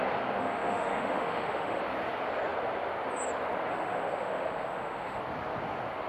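Twin turbofan engines of an Embraer E175 airliner on short final, a steady jet rush that eases off slightly as it flares to land.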